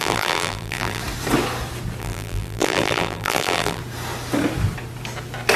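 Plastic toner cartridges knocking and clicking into the toner drawer of a Canon imageCLASS MF644Cdw printer as they are pressed into their slots: sharp plastic clacks in short groups, once near the start, again about half a second in, a cluster around two and a half to three and a half seconds in, and again near the end.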